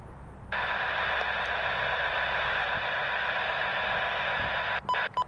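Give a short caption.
Scanner radio static.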